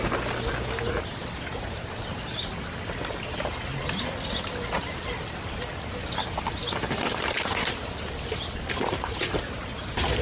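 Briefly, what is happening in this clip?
Outdoor garden ambience: small birds chirping.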